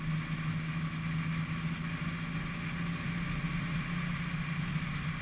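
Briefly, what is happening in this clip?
Car engine running at a steady cruise while driving, heard from outside on the roof with wind and road noise. The engine note swells and eases a few times.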